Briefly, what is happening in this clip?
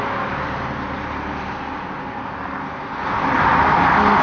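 Cars driving on a road.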